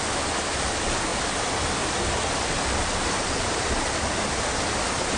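Mountain waterfall running over icy rocks: a steady, even rush of falling water.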